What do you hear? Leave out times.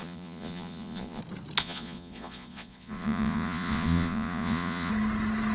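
Plastic toy wagon rolling over a concrete sidewalk, a rumble with many small irregular clicks and knocks from the wheels.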